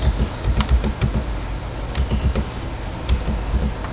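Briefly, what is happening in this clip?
Computer mouse clicks while browsing a file dialog: faint scattered knocks.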